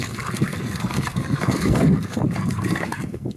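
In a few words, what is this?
water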